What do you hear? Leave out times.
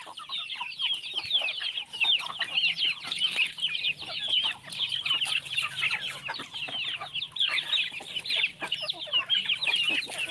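Flock of free-range native chickens, with constant high peeping and chirping throughout.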